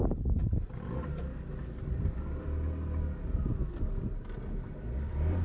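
A small boat's outboard motor running at a steady speed, a low drone with water and hull noise over it.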